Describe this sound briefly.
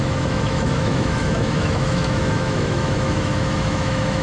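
Cat 335 Next Gen excavator's diesel engine and hydraulics running steadily under work.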